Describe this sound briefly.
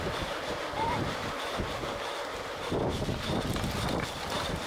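Wind buffeting the microphone over the rolling tyre noise of a mountain bike riding at speed in a pack of racing cyclists.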